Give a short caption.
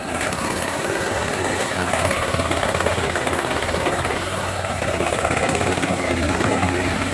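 Diesel engine of a Sherpa 100 mini skid steer running steadily under working load as the machine drives and works its loader bucket, with a faint whine that wavers up and down in pitch.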